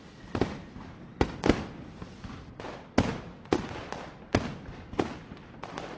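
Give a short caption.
Fireworks display.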